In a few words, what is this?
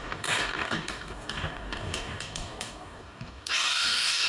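cordless drill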